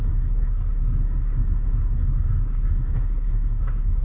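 3.0 Duramax inline-six turbodiesel idling steadily, heard from inside the cab as a low, even hum, with a few faint clicks.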